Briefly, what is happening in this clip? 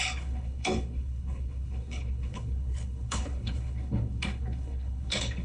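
Irregular light clicks and taps of a thin metal wire and a plastic toilet seat being handled, the wire knocking against the seat and bowl as it is bent into place, over a steady low hum.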